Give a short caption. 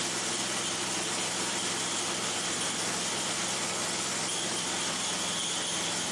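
Gas-engine portable band saw mill running steadily, its band blade starting to cut along an old barn beam.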